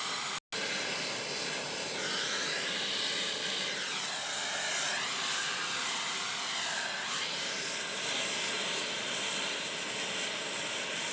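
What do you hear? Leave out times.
Steady rushing hiss of a MAP gas hand torch flame heating a copper pipe joint for brazing, its tone sweeping slowly up and down now and then.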